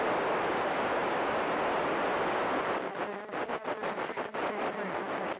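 FM radio receiver tuned to the International Space Station's amateur downlink giving loud, steady static hiss while no voice is being transmitted. About halfway through the hiss breaks up into choppy crackling as the signal comes back in.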